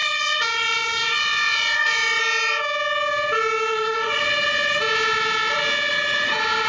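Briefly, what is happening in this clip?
German emergency-vehicle two-tone sirens (Martinshorn) sounding their alternating high-low notes. More than one siren overlaps out of step.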